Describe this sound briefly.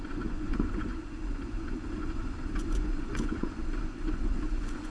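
Subaru Baja driving on a gravel road, heard from its roof rack: a steady low rumble of tyres and wind, with scattered sharp clicks and rattles throughout.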